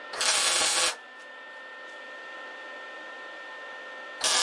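A metalworking tool running steadily, with two loud, harsh bursts of work on the steel, each under a second, about four seconds apart.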